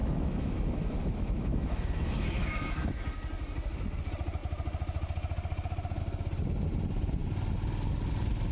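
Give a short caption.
Wind rushing over the microphone while riding on a motorbike, with the engine and road noise running steadily underneath.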